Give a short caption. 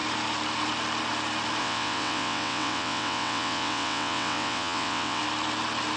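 Motorised LEGO model engine running steadily, its electric motor turning the plastic crankshaft, pistons and timing belt with a constant whirring hum.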